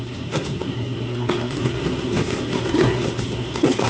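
Scissors cutting into the plastic stretch wrap and tape of a cardboard parcel: faint crinkling with a few light clicks.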